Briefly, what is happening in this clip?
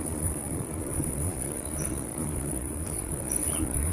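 A steady high-pitched insect buzz over a low background rumble.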